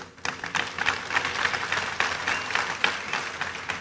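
Large crowd applauding, a faint dense patter of many hands clapping that starts just after the speaker's pause and dies away near the end.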